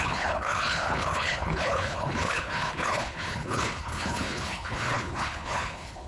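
Two American bully dogs vocalizing in short, repeated bursts while they tussle, most often in the first three seconds and fewer after.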